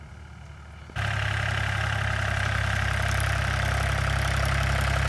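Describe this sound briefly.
Mahindra tractor's diesel engine running steadily as it pulls a ridger through the field.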